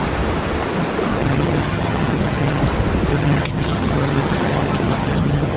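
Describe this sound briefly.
Water rushing steadily over and below a concrete dam spillway, with wind buffeting the microphone in an uneven low rumble.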